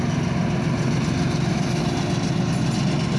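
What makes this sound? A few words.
diesel locomotive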